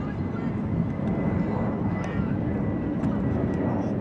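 Outdoor ambience at a soccer pitch: a steady rumble of background noise with faint, distant shouting from players and a few light knocks.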